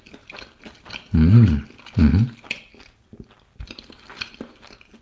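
A person chewing a mouthful of soft steamed bun with vegetable filling: small, faint mouth clicks throughout. Around two seconds in there are two short, louder hummed "mm" sounds with the mouth closed.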